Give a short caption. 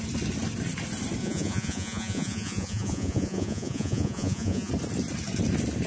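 Water from a newly installed deep-well pump pouring out of a pipe into a metal tank, a loud steady splashing rush over a steady low hum.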